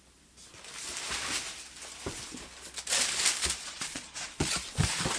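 Wrapping paper rustling as a pair of leather boots is handled and packed, with a few dull knocks, the loudest about five seconds in.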